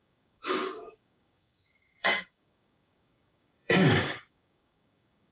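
A man's sigh about three and a half seconds in, after a faint breath about half a second in and a short sharp click in between; the rest is silence.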